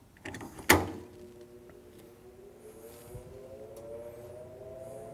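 Laguna SmartShop 2 CNC router being powered up: a sharp click of the switch about half a second in, then a hum of several tones that slowly rises in pitch as the machine's electrics come on.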